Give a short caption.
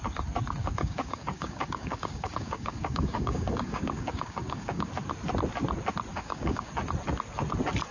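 Hoofbeats of a ridden horse moving at an even gait: a quick, steady clicking rhythm.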